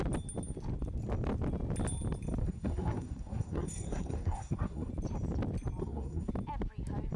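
Indistinct voices with repeated clicks and knocks.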